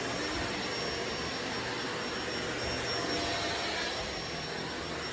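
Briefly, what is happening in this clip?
Vacuum cleaner motor running steadily with a dense whooshing suction noise as the head is worked over carpeted stair treads, with a couple of short bumps late on.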